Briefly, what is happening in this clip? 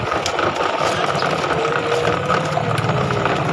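Plastic toy trucks rolling and rattling over brick paving as they are towed along on a string, with two loud truck-horn blasts.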